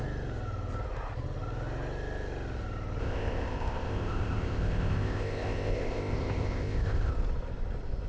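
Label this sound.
motorcycle engine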